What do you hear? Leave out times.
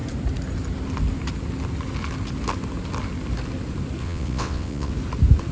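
Footsteps on a concrete sidewalk, a light irregular tapping over a steady low outdoor rumble.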